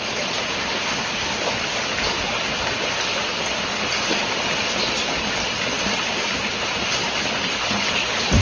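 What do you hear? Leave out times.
Steady rain falling on a garden, a continuous patter of drops with faint individual taps.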